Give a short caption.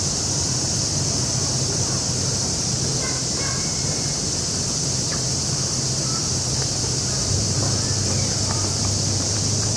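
Steady, high-pitched chorus of summer insects.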